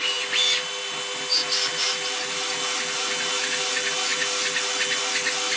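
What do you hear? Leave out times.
Tormach CNC lathe drilling into a spinning bar under flood coolant: a steady machine whine over the hiss of coolant spray.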